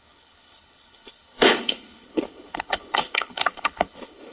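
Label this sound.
rifle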